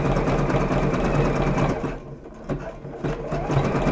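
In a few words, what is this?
sewing machine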